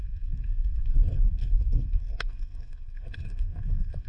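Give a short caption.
Water churning and gurgling around an underwater action camera in shallow breaking surf.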